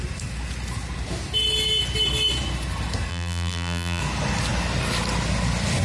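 A vehicle horn gives two short honks about one and a half seconds in, followed by the low rumble of a motor vehicle passing, rising and then stopping suddenly near the end.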